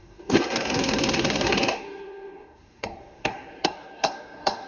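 A loud rapid mechanical rattle for about a second and a half, then five sharp metallic hammer strikes about 0.4 s apart, each ringing briefly: a hammer on a punch staking the front axle nut of a Honda Element.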